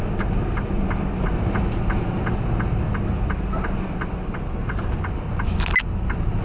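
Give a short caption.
Steady engine and road rumble inside a semi truck's cab at highway speed.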